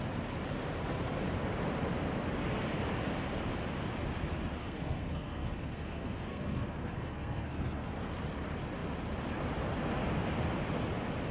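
Ocean surf breaking and washing up the beach: a steady rushing noise that swells twice, with a low rumble underneath.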